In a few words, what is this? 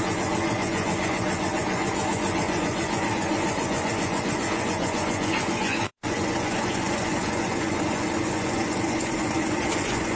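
motor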